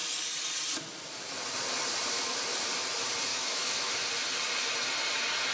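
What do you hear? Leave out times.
CNC plasma torch cutting a steel tube.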